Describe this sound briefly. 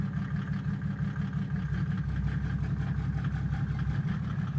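Mercedes OM606 straight-six turbo diesel, swapped into a Land Rover Defender, starts up and settles into a steady idle with an even, rhythmic beat.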